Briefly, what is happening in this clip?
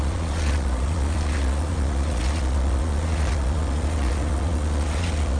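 Motor water pump running with a steady drone while water gushes out.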